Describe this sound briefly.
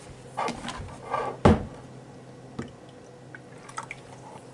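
A ceramic coffee mug handled on a counter.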